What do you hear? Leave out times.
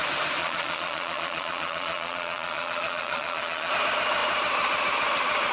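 Honda ST1100's V4 engine idling steadily with a fast, even beat.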